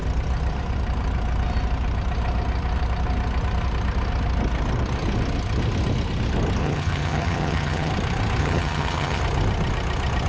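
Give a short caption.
Ferguson TEF20's 2.1-litre four-cylinder diesel engine running steadily, pulling a mounted two-furrow plough.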